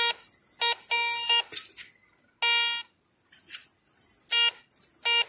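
Garrett metal detector sounding its target tone six times as the search coil sweeps over the ground: short beeps of one steady pitch, the third one longer.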